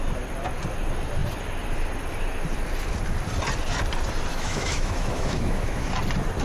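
Clay roof tiles clinking and clattering as they are gathered from a pile and stacked, with a quick run of sharp knocks about three and a half to four and a half seconds in, over a steady low rumble.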